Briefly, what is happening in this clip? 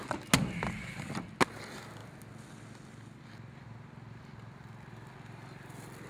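Aggressive inline skates rolling on asphalt.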